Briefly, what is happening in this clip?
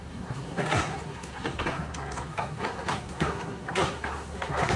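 JCB tracked excavator's diesel engine running steadily while its steel bucket scrapes and drags soil along the ground, with frequent irregular clanks and scraping knocks over the engine hum.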